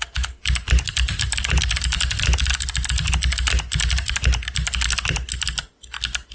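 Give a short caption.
Typing on a Royal Kludge RK84 mechanical keyboard fitted with NovelKeys Sherbet clicky switches: fast, continuous keystrokes with a higher-pitched click, in runs broken by several brief pauses.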